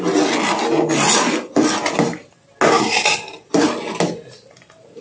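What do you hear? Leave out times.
A steel spoon scraping and stirring along the bottom of a steel pan of thick, cooking milk-and-flour mixture, in uneven rasping strokes with two short pauses. The stirring keeps the thickening base from catching on the bottom.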